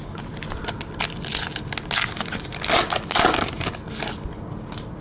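Foil wrapper of a Panini Prestige football card pack crinkling and tearing as it is ripped open by hand: a run of sharp crackles, loudest about three seconds in.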